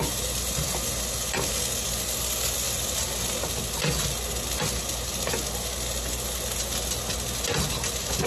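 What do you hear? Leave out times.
A kitchen knife cuts semi-thawed pretzels into chunks on a cutting board.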